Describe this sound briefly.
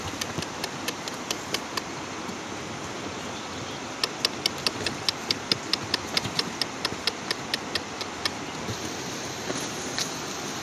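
Outdoor ambience of a steady hiss.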